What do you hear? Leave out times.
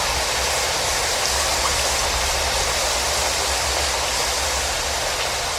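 Steady rush of turbulent river water churning below a dam, with a low steady hum underneath.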